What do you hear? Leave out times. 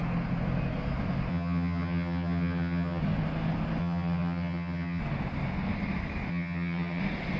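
Steady outdoor background of a running engine, a low even hum under a wash of noise, like nearby motor traffic.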